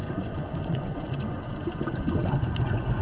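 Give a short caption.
Muffled underwater noise picked up by a diving camera: a steady rush of water with gurgling.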